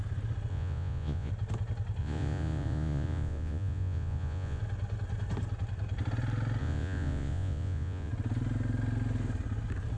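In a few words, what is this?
ATV engine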